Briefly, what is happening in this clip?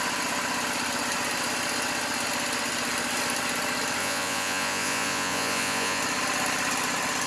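Wood-Mizer LT15 portable band sawmill's engine running at a steady speed.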